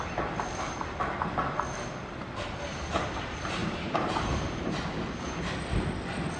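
Construction-site machinery noise: a steady rumble with scattered metallic clanks and rattles and a faint high squeal that comes and goes.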